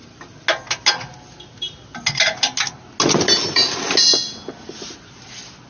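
Metal clinking and clattering from hand tools and steel parts: a few sharp clinks about half a second in, another quick run of them, then a louder scraping clatter that ends in a brief metallic ring, followed by a few light ticks.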